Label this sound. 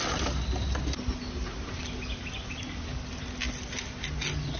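knife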